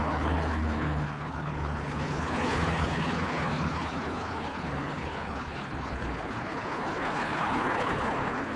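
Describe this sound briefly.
Mercedes-Benz fire engine's diesel engine running as it moves off.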